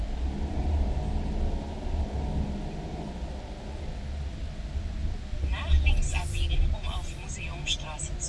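Steady low engine and road rumble heard inside a motorhome's cab as it drives slowly, with indistinct voice-like sounds over it.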